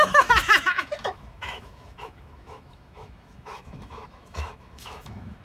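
Old English Sheepdog making a quick run of high, whining play-grumbles for about a second and a half while tugging on a toy, then quieter short panting sounds.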